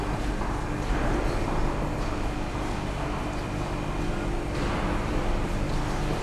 passage ambience, short walk
(SD702, DPA4060)
Prague-Prague, Czech Republic, 4 October 2012